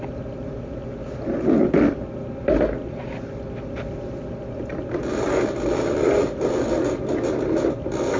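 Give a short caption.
Vacuum cleaner running steadily while shoes step and shuffle on the carpet.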